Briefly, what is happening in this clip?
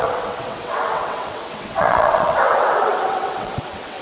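Estonian hound baying while running a hare's trail, in three drawn-out bouts of voice.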